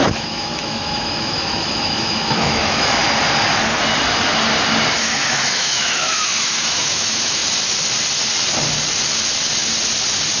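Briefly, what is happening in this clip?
Christ Genius Vitesse rollover car wash spraying water onto a car.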